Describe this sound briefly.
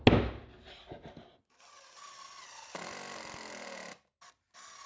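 A cluster of sharp knocks.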